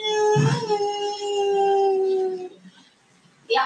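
A person's voice drawing out a long, wailing "aaay" that slides down in pitch and then holds a steady note before breaking off. After a short pause, another short "ay" starts near the end.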